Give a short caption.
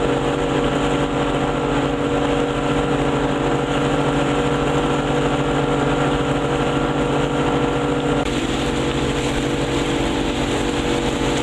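Boat motor running steadily at cruising speed, heard from aboard, with the rush of water churned up in its wake.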